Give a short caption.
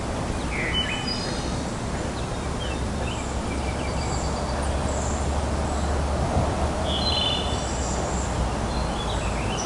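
Lakeside outdoor ambience: birds calling in short chirping phrases now and then, over a steady low rumble.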